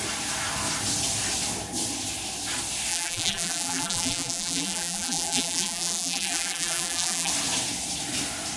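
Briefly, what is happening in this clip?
Handheld shower head running, its spray hitting a dog's wet coat: a steady rush of water with small changes as the spray moves.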